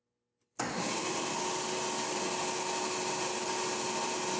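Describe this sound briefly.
W.F. Wells W-9 horizontal band saw switched on at its push button.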